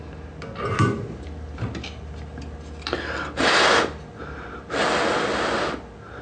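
A few light handling clicks, then three long puffs of breath, each about a second long.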